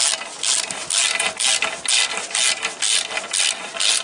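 Socket ratchet clicking in short bursts, about two strokes a second, as it is swung back and forth to run down a clutch pressure-plate bolt. The bolts are being snugged lightly and evenly, short of their final torque.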